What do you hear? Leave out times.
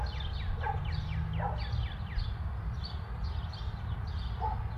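Animal calls.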